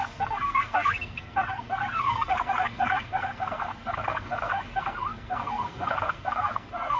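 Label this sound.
guinea pig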